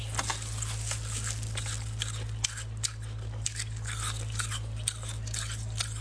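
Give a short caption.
Freezer frost crunching as a plastic-gloved hand scoops and squeezes it in a metal pot.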